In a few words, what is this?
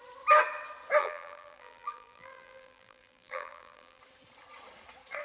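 dog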